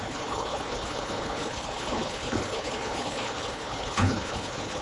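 Strips of flank steak sizzling steadily in hot oil in a wok as they brown, stirred with a wooden spoon, with a brief louder knock about four seconds in.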